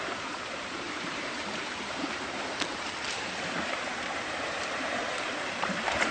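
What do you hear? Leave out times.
A steady rush of flowing stream water that grows louder.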